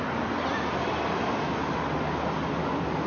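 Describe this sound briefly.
Steady background din of distant road traffic, with faint shouts of children playing football.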